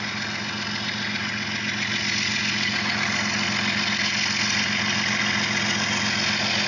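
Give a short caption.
BNSF diesel locomotives' engines working as the oil train pulls away from a stop, a steady low drone that grows steadily louder as the units come closer, with rising hiss from the moving train.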